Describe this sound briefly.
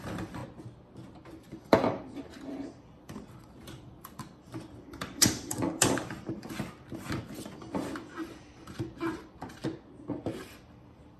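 Hands handling and fitting 3D-printed plastic parts on a tabletop: scattered clicks, knocks and rubbing of plastic on plastic.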